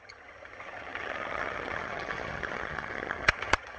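Arena crowd applauding the end of a table tennis point. The applause builds over the first second and then holds steady. Near the end come two sharp clicks of a table tennis ball bouncing.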